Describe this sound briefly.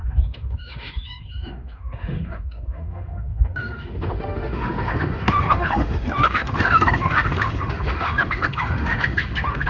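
A large flock of chickens and other poultry clucking and calling over one another.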